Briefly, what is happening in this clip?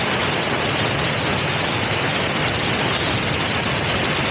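Steady rushing wind noise on the microphone of a moving rider, with no engine note or other distinct sound standing out.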